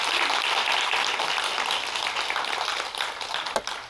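Applause: many people clapping, thinning and fading out near the end. One sharp knock stands out as the loudest sound shortly before the applause dies away.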